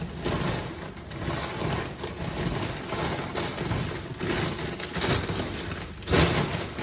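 Irregular soft crinkling and rustling, with two louder rustling scrapes near the end.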